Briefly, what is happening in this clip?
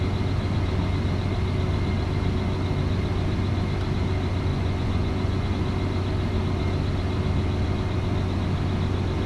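Steady low machine hum with a few faint steady higher tones over it, unchanging throughout.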